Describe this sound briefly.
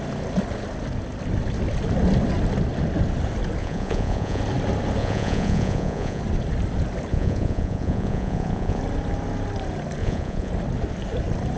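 Small open boat under way through choppy water: its engine running with a pitch that rises and falls as the hull rides the waves, water rushing and slapping along the hull, and wind buffeting the microphone.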